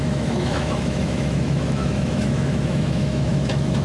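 A SANY mini excavator's diesel engine running steadily at an even speed, a constant low drone with no revving.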